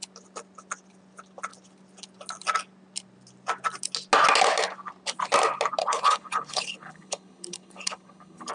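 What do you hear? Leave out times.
Handling noise of small parts being fitted by hand.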